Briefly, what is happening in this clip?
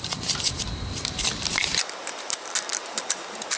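Metal tongs clicking and clinking against a wire grill basket as raw chicken thigh pieces are laid on it, a run of short irregular clicks.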